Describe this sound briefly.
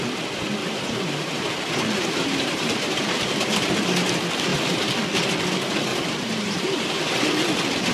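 Heavy rain drumming on a car's roof and windshield, heard from inside the moving car.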